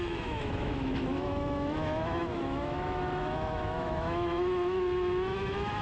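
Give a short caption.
Onboard sound of a dwarf race car's motorcycle engine at racing speed. The revs climb down each straight and drop off into each turn, over and over, with steady rumble and rattle from the car underneath.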